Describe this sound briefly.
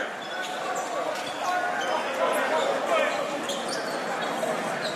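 Gym noise of voices and the crowd.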